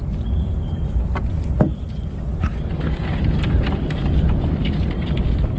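Crab gill net being hauled by hand over the side of a boat: scattered small knocks, clicks and drips, with a sharper knock about one and a half seconds in, over a steady low rumble.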